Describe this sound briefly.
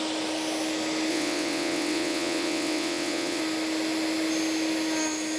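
Electric plunge router running steadily, cutting a guitar body and its MDF template, with a dust-extraction vacuum running on the hose.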